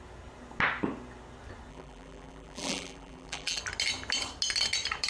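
A metal spoon stirring a hot toddy in a glass mason jar, clinking quickly against the glass over the last two seconds. Two sharp knocks come about a second in.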